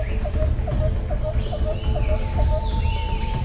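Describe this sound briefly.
Forest insects and birds calling together.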